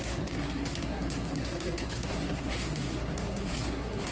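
Plastic snack wrapper crinkling as it is handled and torn open: a run of irregular crackles.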